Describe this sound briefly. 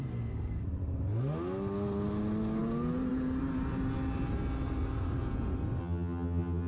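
Snowmobile engines running at speed on the trail, loud.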